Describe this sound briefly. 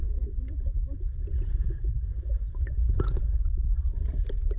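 Muffled underwater rumble of water moving past the submerged microphone, with scattered sharp clicks and pops.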